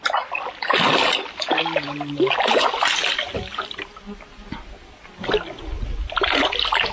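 Water splashing as a hooked peacock bass thrashes at the surface beside a wooden boat. Several sharp splashes come with softer sloshing between them; the loudest are about half a second in, around two and a half seconds in and near the end.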